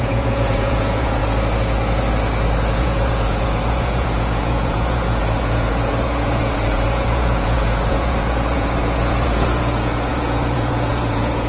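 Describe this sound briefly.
Sonalika DI 750 tractor's diesel engine running steadily while pulling a trolley loaded with sand through soft sand.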